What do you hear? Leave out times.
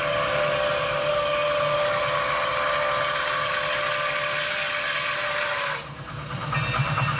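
Milwaukee Road 261, a 4-8-4 steam locomotive, sounding its steam whistle in the grade-crossing pattern: two long blasts, a short one.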